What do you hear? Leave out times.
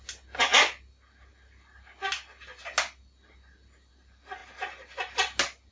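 Latex balloons rubbing and scraping as they are handled, with a felt-tip marker scratching on the balloon as a face is drawn, in short irregular bursts with quiet gaps between.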